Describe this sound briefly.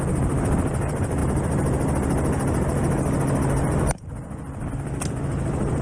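Helicopter engine and rotor running steadily, heard from inside the open-door cabin.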